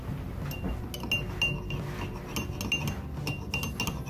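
Metal teaspoon stirring in a drinking glass, clinking against its sides in a quick, irregular run of short ringing clinks.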